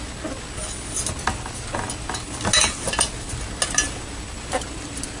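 Scattered light clicks, scrapes and clinks of an enamel saucepan on a kitchen scale as a baby red squirrel is put into it, its claws scrabbling on the enamel. The loudest is a sharp clink about two and a half seconds in.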